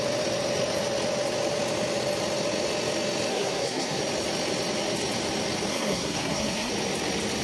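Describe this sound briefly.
CNC turning lathe running its program: the spindle spins a metal shaft while the turret tool cuts it and coolant pours onto the work, a loud steady machine noise with a few steady tones.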